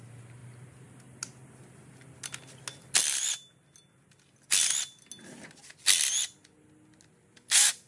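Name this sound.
impact driver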